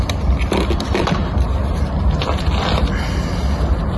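Gloved hands working bait through a plastic tube and bait mesh: a few faint clicks and scrapes in the first second and a half, then a soft rustle near the end, over a steady low rumble.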